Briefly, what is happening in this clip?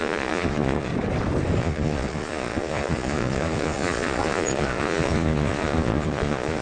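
Steady rushing noise of a fat bike riding over packed snow: wind buffeting the microphone mixed with the wide tyres rolling on snow, with a few light knocks from the bumpy trail.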